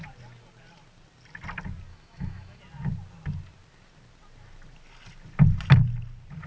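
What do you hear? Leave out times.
Small-wave water lapping and slapping against kayak hulls at the waterline in irregular splashes.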